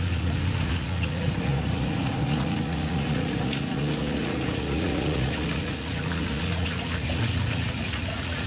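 Koi pond water splashing and bubbling where an inflow pours onto a foamy surface, with a steady low motor hum underneath.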